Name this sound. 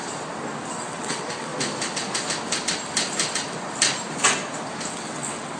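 dog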